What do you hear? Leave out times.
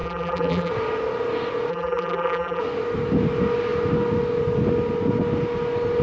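An outdoor warning siren sounding one steady note under a storm sky.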